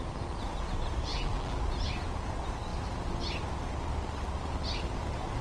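Black phoebe giving short, sharp chip calls, four clear ones spread irregularly over about four seconds, each a quick downward sweep, over a steady low rumble.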